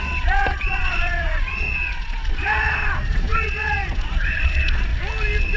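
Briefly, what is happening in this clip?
Rowing supporters shouting unintelligible calls while running alongside racing eights.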